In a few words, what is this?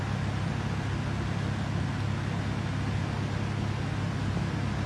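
background hum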